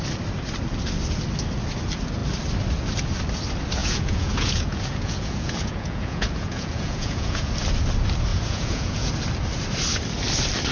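Rustling and crinkling of nylon stuff sacks and clothing being handled, many short rustles over a steady low rumble of wind on the microphone; the sound drops away abruptly near the end.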